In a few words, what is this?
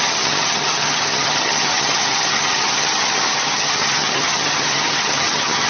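drag racing engine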